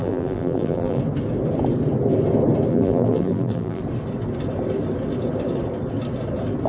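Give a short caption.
Steady low background rumble of outdoor ambience.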